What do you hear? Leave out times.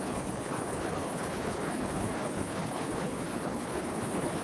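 Loud, steady rushing noise with an uneven low rumble underneath.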